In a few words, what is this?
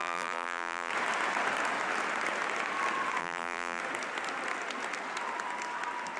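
crowd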